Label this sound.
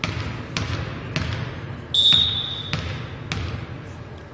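volleyball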